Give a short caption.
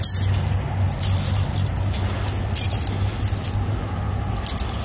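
Steel trapping gear jingling and clinking in several short bursts over a steady low hum.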